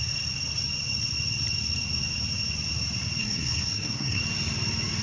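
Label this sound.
insects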